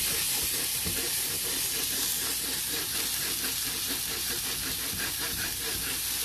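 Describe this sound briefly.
Chopped vegetables frying in butter in a pan, sizzling steadily, stirred and pushed around with a spatula.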